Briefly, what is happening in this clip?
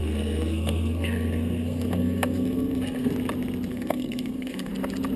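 Truck engine running with a low rumble and a steady hum that rises slightly.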